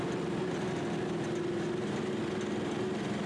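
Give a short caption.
Garden tractors' small engines running steadily as a line of them drives past one after another.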